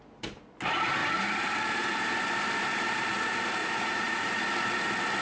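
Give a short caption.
Two short clicks as the food processor's lid is seated.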